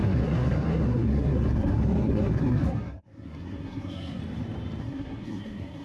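Low rumble of a moving vehicle heard from inside it, loud at first; it cuts off abruptly about three seconds in and gives way to a quieter, steady road noise with faint high tones.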